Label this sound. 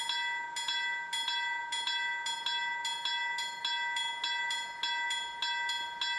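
crossing bell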